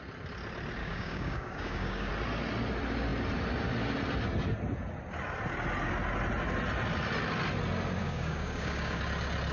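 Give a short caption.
2023 Taiyue 804 4WD 80 hp tractor's diesel engine running as the tractor is driven about.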